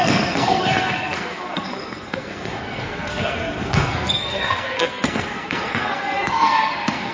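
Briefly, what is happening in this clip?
Spectators talking and shouting in a gymnasium, with a basketball bouncing on the hardwood court.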